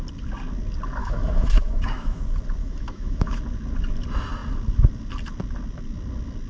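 Wind buffeting the microphone over water lapping against an outrigger boat, with a low rumble throughout and several sharp knocks, about five in all.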